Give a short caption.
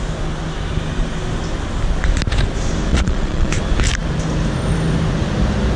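Steady low rumble of road traffic.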